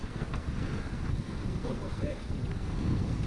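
Wind rumbling on a helmet-mounted action camera's microphone while mountain biking, with scattered clicks and knocks throughout.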